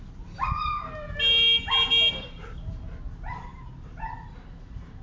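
German Shepherd whining in a few short, falling whimpers. Two loud, steady horn-like blasts sound about a second in.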